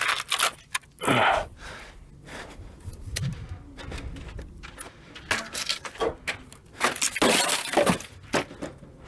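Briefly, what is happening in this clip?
Irregular scrapes, clinks and knocks of hand tools and materials being handled while a fence post is set in concrete.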